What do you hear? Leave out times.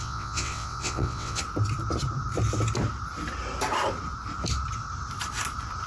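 Irregular light clicks and taps of small walnut kumiko pieces being handled, pressed into the lattice and pared with a chisel.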